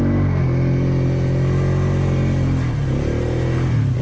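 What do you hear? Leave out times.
ATV engine under load through mud, revving up and down over and over as the throttle is worked.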